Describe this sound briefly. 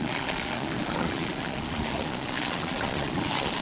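A sailboat under way.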